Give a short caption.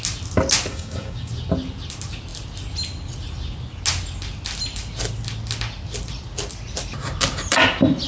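A kitchen knife cutting through raw potato and striking a wooden cutting board.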